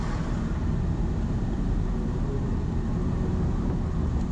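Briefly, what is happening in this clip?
Road noise heard from inside a moving car's cabin: a steady, loud low rumble of tyres and engine at cruising speed.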